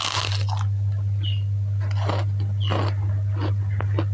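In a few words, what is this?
eating crackers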